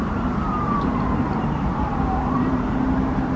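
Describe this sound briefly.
A distant siren wailing, its pitch sweeping down and up again and again, over a steady low traffic rumble.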